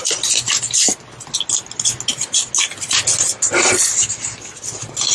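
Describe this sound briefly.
Paper banknotes being handled and slid into a plastic binder pocket: a run of short, crisp rustles and ticks.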